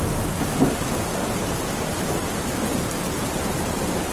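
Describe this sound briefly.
Steady rainfall with thunder.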